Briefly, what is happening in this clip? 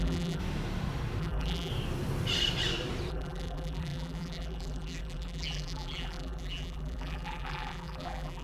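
Dawn birdsong: scattered chirps.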